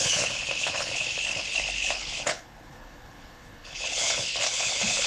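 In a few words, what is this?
robot motor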